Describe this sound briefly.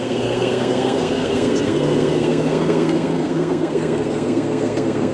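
Heavy diesel truck engine running under load.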